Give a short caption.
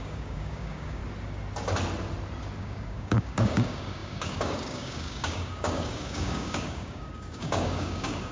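A rubbish truck's engine runs at idle with a steady low hum, under a series of knocks and rattles.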